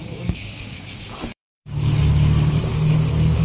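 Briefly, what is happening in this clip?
Cicadas shrilling steadily, a fine rapid pulsing held on one high pitch.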